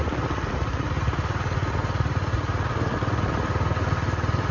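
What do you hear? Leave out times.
Motorbike running along a road, its engine droning under a heavy low rumble of wind and road noise that swells and dips.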